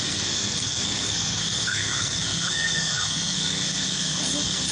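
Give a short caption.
Steady outdoor insect drone, high and even, over a low hum.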